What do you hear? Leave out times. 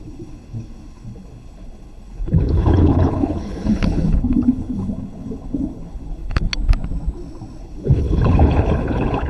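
Scuba diver breathing through a regulator underwater: three long bursts of bubbling exhaled air.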